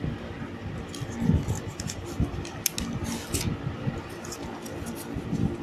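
Hands handling packaging: soft irregular knocks of a small cardboard box being moved, and brief crinkles of plastic wrapping around a third of the way in and again near the end.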